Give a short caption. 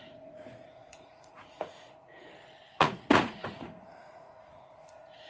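Scattered knocks and thunks of handling and moving about.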